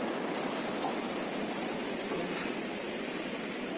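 Glacial mountain stream rushing over rocks, a steady roar of water.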